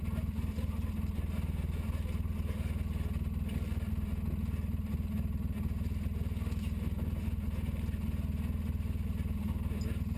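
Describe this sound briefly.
Polaris RZR 800 side-by-side's twin-cylinder engine running steadily as the machine drives along a rough dirt trail, heard from inside the cab.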